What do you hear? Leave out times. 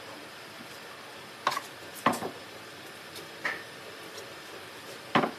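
Solid wooden furniture parts knocking and bumping against each other and the wooden workbench as they are handled and set down. There are about six sharp knocks spread out.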